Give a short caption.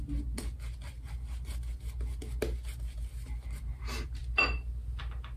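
Vie-Long horsehair shaving brush lathering soap on the face and neck: faint, repeated scratchy brushing strokes over a low steady hum.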